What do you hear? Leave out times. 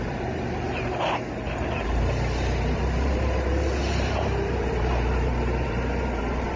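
Forklift running as it drives, a steady low hum with a faint whine over it. Two short knocks.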